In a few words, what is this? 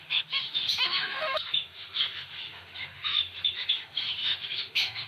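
zebra finch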